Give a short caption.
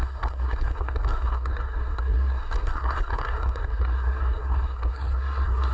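Wind buffeting the microphone as a mountain bike descends a rocky trail, over a steady crunch of tyres on gravel.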